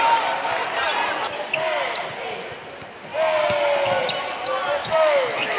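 Basketball players' sneakers squeaking on a hardwood court in short, gliding squeals, with the ball bouncing now and then. It all grows louder again at about three seconds in.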